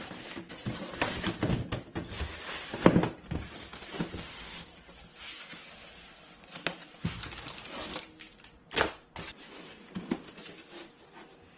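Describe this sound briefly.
Plastic packaging crinkling and rustling as kit parts are handled and unwrapped, with a few sharp knocks along the way.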